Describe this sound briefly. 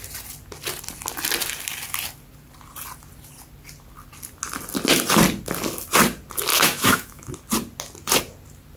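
Hands squishing, folding and pressing a large lump of thick slime mixed with foam beads, making irregular squishes, pops and crackles.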